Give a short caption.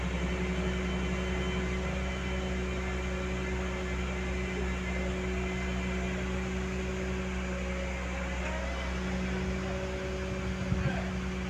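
Fire engine's diesel engine running with a steady low hum.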